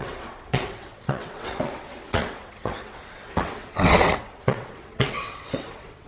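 Footsteps on a hard tiled floor and stairs at a steady walking pace, a step a little more than every half second, with one louder noisy burst about four seconds in.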